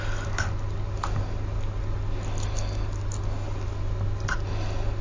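Metal spoon stirring and scooping soft rice porridge in a plate, with soft squishing and a few sharp clicks of the spoon against the plate, over a steady low hum.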